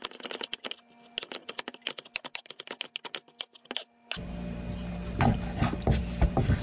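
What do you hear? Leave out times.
A chef's knife chopping leafy green herbs on a wooden cutting board.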